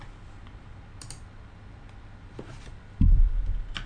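Scattered clicks of typing on a computer keyboard, with one louder low thud a little past three seconds in.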